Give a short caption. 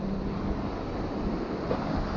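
Ocean surf breaking and washing in over shoreline rocks, with wind buffeting the microphone.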